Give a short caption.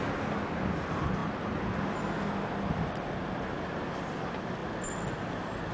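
City street traffic.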